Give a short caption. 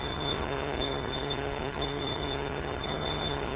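Compact tractor backing slowly across a timber bridge.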